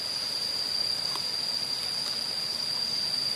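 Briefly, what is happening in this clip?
Steady high-pitched insect whine outdoors.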